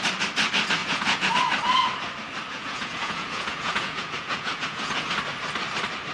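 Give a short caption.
LNER B1 steam locomotive and its carriages running past and drawing away, the wheels clattering rapidly over the rail joints.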